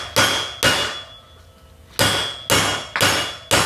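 Hammer blows on a steel 1-1/4 inch socket used as a driver, tapping a chilled new wheel bearing into the heated hub of a vintage Honda motorcycle wheel. About seven sharp metallic strikes, each ringing briefly, come in two runs with a pause of about a second and a half between them. The bearing is a tight interference fit and goes in tougher than expected.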